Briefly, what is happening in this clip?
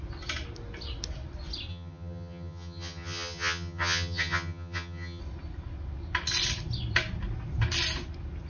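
Scattered sharp metallic clinks and taps of hand tools and hardware being handled, at irregular intervals, over a low steady hum.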